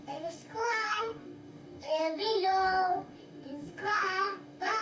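A young girl singing in short phrases with pauses between them.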